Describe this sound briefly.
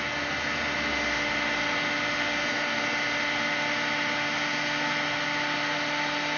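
Heat gun running on its high setting.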